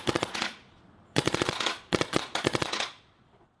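Paintball marker firing rapid strings of shots, about 15 balls per second, fed by a Bunker Kings CTRL hopper: three short bursts, each about a second or less. The hopper keeps up with the rate of fire.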